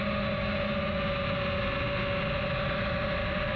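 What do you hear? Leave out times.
Steady whine from the motor of the bike being ridden, holding nearly one pitch throughout, with wind rushing on the microphone.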